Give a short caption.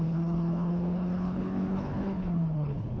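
Race car engine heard from inside the car under racing load.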